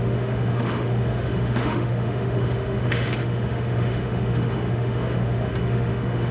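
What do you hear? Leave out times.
Metal spatula scraping and spreading ice cream mixture across a chilled steel ice-cream-roll plate, with a few sharp taps of the spatula on the metal, over a steady low hum.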